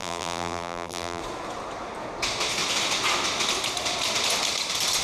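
Airsoft guns firing: a steady background rumble, then from about two and a half seconds in a fast, irregular run of sharp clicking and rattling that lasts about three seconds.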